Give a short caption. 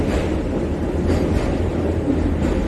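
Vande Bharat Express electric train running over a steel truss bridge, heard from the driver's cab: a steady low rumble with faint knocks now and then.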